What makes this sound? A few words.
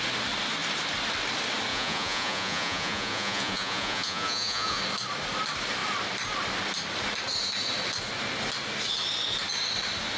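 golf ball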